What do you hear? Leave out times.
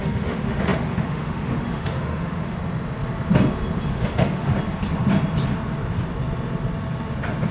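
SANY excavator's diesel engine running steadily as it digs.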